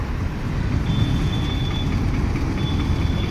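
Steady low rumble of road traffic, with a thin high steady tone sounding twice: about a second long, then about half a second.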